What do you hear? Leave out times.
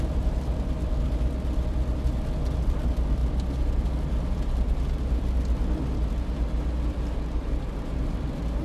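Car driving at about 60 km/h in rain, heard from inside the cabin with the windows closed: a steady low road and engine rumble under an even hiss of rain and wet road.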